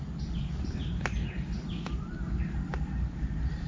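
Riverbank ambience: faint, short bird chirps over a low rumble, with a sharp faint click about once a second.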